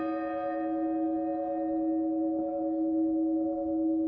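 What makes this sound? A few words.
church bell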